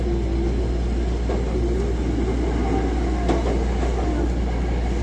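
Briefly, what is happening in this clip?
Hankyu 1000 series electric train running between stations, heard from inside the car: a steady low rumble of wheels on rail with frequent sharp clicks and wavering rail noise.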